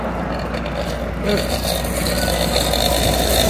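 Ice cream truck's engine running steadily, a low rumble under street noise.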